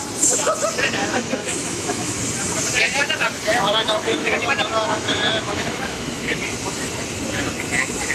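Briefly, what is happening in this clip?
KRL Commuter Line electric multiple unit running in along the platform close by: a steady rumble of wheels and traction motors.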